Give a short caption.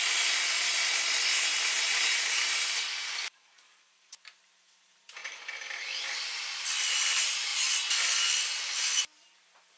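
Table saw ripping a thin strip of wood along the fence.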